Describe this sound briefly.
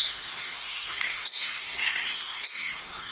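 Forest ambience.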